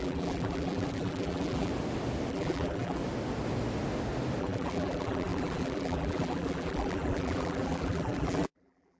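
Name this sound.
river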